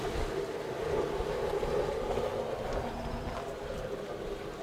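Wind buffeting the microphone outdoors, gusting in irregular low thumps over a steady low rumble.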